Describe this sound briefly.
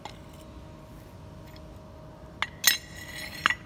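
Rusty forged steel C-clamp being handled and set down on a concrete floor: a few sharp metal clanks with a short ring.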